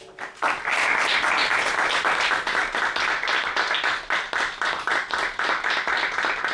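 Small audience applauding, with individual claps audible, starting about half a second in.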